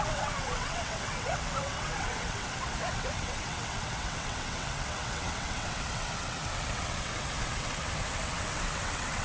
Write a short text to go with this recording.
Recorded with Zoom H4N at the Crown Fountain. It was 78 °F. There were around 20 tourists and visitors at the plaza. Young couples were taking selfies; around 5-6 children were playing in the fountain.